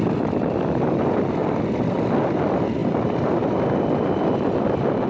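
Loud, steady rumbling noise of wind buffeting a phone microphone that is moving fast, mixed with the running of whatever the camera is riding on.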